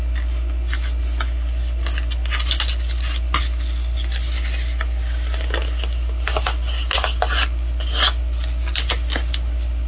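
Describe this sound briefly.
A sheet of paper being folded into a paper airplane by hand: irregular rustles, crinkles and rubbing strokes as the folds are pressed and creased, over a steady low hum.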